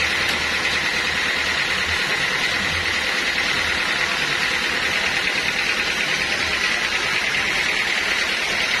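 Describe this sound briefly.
Homemade band sawmill running steadily with a high, even whine from the spinning blade, not cutting into the wood.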